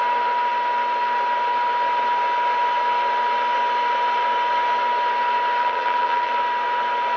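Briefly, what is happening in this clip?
A 1930 Philco Model 20 tube radio's loudspeaker sounding a steady high test tone over static hiss, with a faint low hum underneath, while an RF stage trimmer is tuned for peak signal during alignment.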